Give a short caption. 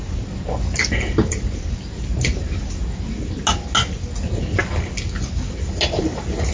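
Knives and forks clinking and scraping on plates as steak is cut and eaten: quiet, irregular clicks.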